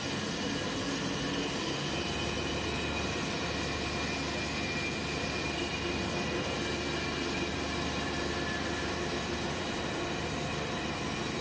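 Dual planetary mixer running: a steady mechanical noise with a few steady high-pitched whining tones over it.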